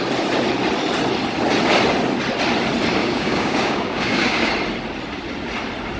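A New York City Subway R142 train pulling away down the tunnel, its wheels rumbling and clattering over the track, the sound slowly fading as it goes.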